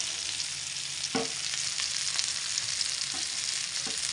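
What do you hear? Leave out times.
Masala-coated fish shallow-frying in oil on a flat iron pan: a steady sizzle full of small crackles and pops.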